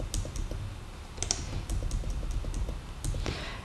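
Typing on a computer keyboard while numbers are entered: faint, irregular key clicks over a low steady hum.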